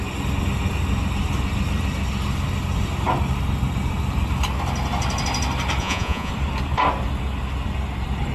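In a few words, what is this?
pickup engine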